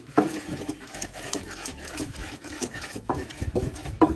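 Pestle grinding onion and garlic into a smooth paste in an earthenware grinding bowl: repeated irregular scraping and mashing strokes, with a few sharper knocks of the pestle against the clay.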